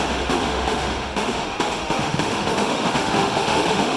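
Many firecrackers going off in a dense, continuous crackle of rapid, irregular bangs.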